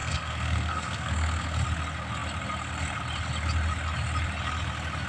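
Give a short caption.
TAFE tractor's diesel engine idling steadily.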